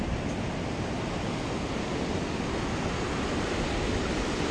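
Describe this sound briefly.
Ocean surf washing up onto a sandy beach, a steady rush of noise, with wind on the microphone.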